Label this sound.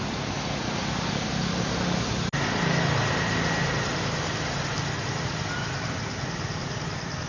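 ambient noise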